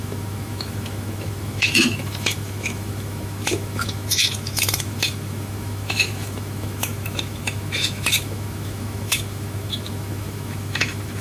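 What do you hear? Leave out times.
Small sharp metallic clicks and taps, scattered irregularly, as a four-pin Jones connector socket and its small fixing screws are handled and fitted into a metal chassis panel. A faint steady low hum sits underneath.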